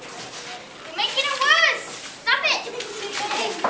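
A child's high-pitched voice making two short wordless cries, one about a second in and one midway through, with a short sharp noise just before the end.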